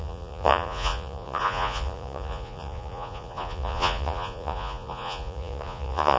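Plastic spatula scraping and smoothing a fresh coat of slow-setting gypsum mixed with wall putty on a wall, in short irregular strokes.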